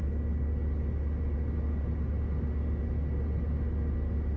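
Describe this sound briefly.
Steady cabin noise of a Bombardier CRJ-900 airliner, heard from inside the cabin: the rear-mounted GE CF34 turbofans give a constant deep rumble with a thin steady whine above it, and the sound does not change.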